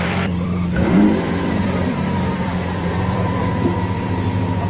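Lamborghini Sián's V12 idling, with one short throttle blip about a second in: the revs rise and drop straight back to a steady, slightly pulsing idle.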